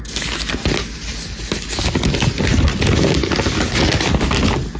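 Newsprint sheets of a Sunday comics section rustling and crinkling as they are handled and shifted, with many sharp paper crackles. It starts just after the beginning, is loudest in the middle and dies down near the end.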